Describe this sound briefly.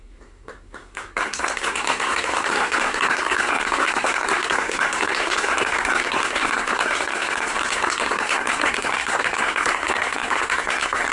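Audience applauding.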